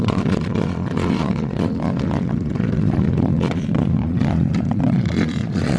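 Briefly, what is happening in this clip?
Several sport quad ATV engines running and revving as the quads ride past on gravel.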